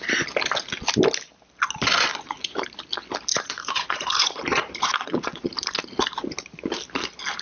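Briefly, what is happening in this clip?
Close-miked eating sounds.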